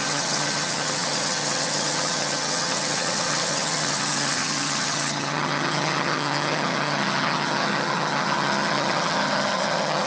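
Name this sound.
pressure washer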